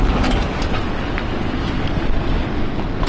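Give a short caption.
Toyota Tundra pickup's engine idling steadily while hitched to a travel trailer, with scattered clicks and knocks over it.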